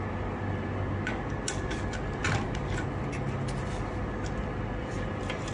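Small plastic clicks and ticks as a clear-cased Omron MY2N-J plug-in relay is handled and pushed into its socket base, the loudest snap about two and a half seconds in, over a steady low hum.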